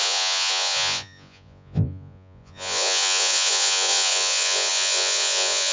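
Cordless electric ratchet spinning down oil pump mounting bolts in two runs. The first run stops about a second in. After a short pause with a single knock, the second run lasts about four seconds, its motor whine rising and falling slightly.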